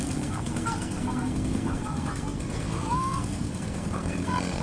Soundscapes > Other
Supermoto Polish Championship - May 2025 - vol.8 - Racing Circuit "Slomczyn"
Recorded on TASCAM - DR-05X; Field recording on the Slomczyn racetrack near Warsaw, PL; Supermoto Championship. I got closed for this recording, near the racetrack entrance to take the sound in, you can hear it moving right to left.